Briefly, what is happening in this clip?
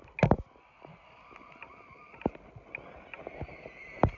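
Stock Tamiya Super Clodbuster's electric motors whining as the truck drives through snow, with sharp clicks from the old stick-type radio controller.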